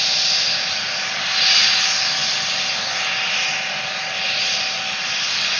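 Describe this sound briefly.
McDonnell Douglas MD 902 Explorer helicopter's twin turboshaft engines running on the ground during start-up: a steady turbine hiss with a faint steady whine, swelling and dipping a little in loudness.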